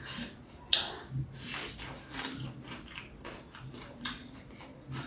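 Close-miked eating sounds: chewing with irregular small clicks and crunches, and one sharper click about half a second in, as fingers pick rice and raw long beans from a stone mortar.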